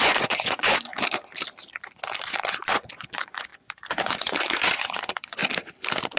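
Foil wrapper of a Topps Chrome football card pack being torn open and crumpled by hand: dense crinkling and crackling that stops abruptly about half a second before the end.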